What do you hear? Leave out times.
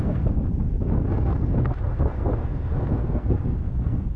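Wind buffeting the microphone of a camera on a mountain bike descending a dirt trail, a loud, steady low rumble, with frequent small knocks and rattles from the bike over rough ground.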